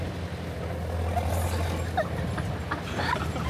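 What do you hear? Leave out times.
Off-road 4x4's engine running steadily as it drives across beach sand.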